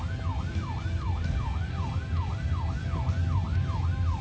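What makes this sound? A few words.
police siren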